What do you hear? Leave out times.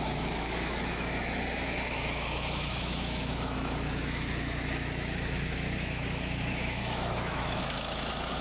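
Walk-behind mulching machine's small petrol engine running steadily under load as its cutter works through tall grass and weeds. The engine note shifts slightly a couple of times.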